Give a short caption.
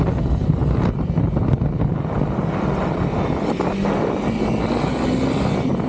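Honda CRF300L's single-cylinder four-stroke engine running steadily under way, with wind buffeting the microphone.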